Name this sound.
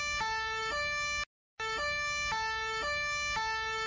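siren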